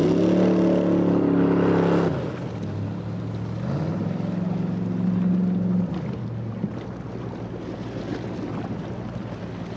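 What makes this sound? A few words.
boat engine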